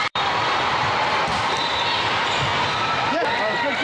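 Volleyball hall din: crowd chatter and players' voices over the thuds of volleyballs being hit and bouncing. The sound drops out for an instant just after the start, and several voices call out together near the end.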